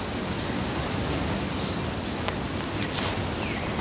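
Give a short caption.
Insects in the forest making a steady, high-pitched drone.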